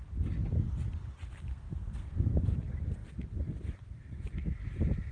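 Footsteps on grassy ground, about two a second, over a low wind rumble on the microphone.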